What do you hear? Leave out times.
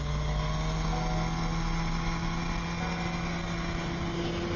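Sport motorcycle's inline-four engine running at cruising speed on the road, one tone of its note climbing slowly as it gathers speed, with wind rush on the helmet-mounted microphone.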